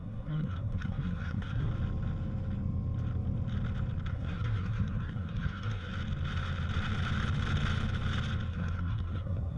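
Strong wind buffeting the microphone, with a gust building and easing again in the middle, over a steady low rumble and a faint steady whine.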